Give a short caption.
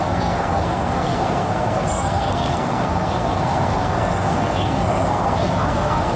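Osprey calling.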